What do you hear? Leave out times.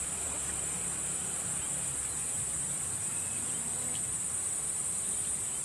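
A faint, steady, high-pitched insect chorus, with a few brief short chirps in the later part.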